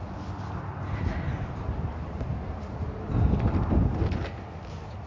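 Low, steady rumbling background noise that swells for about a second around three and a half seconds in, with no clear clicks or knocks.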